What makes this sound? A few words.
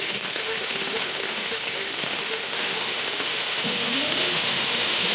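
firework fountain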